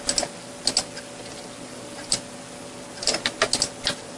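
Scattered sharp clicks of a computer mouse and keyboard, several in quick pairs, clustered about a second in and again past the three-second mark, over faint room hum.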